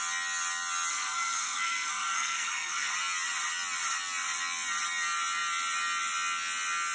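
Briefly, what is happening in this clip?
Electric beard trimmer buzzing steadily as it cuts hair above the ear, worked in upward and downward strokes.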